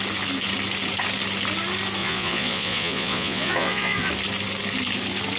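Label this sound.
frying fish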